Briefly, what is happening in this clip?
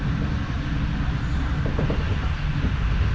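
SBB passenger train running at speed, heard from inside the carriage: a steady low rumble of wheels on the rails with an even hiss above it.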